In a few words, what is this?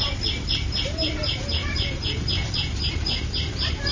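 animal chirp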